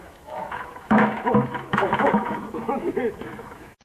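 Young men's voices, from about a second in; the sound cuts off abruptly just before the end.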